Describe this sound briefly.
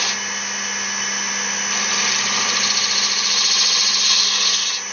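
A wood lathe runs with a steady motor hum while a turning tool cuts into the spinning walnut blank.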